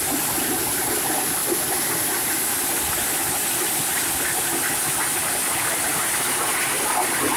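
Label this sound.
thresher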